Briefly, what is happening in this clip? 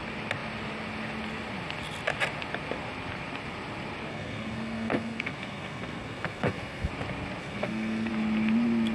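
Scattered sharp clicks and taps of small plastic and metal parts as carp bite-indicator hangers are handled and screwed together.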